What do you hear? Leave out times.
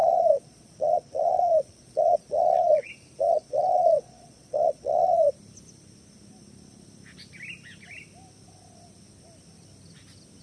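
Spotted dove cooing: a run of short low coos, a pause.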